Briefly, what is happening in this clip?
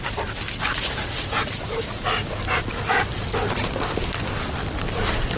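German Shepherd dogs panting as they run about, with scattered rustling and footfalls in the grass.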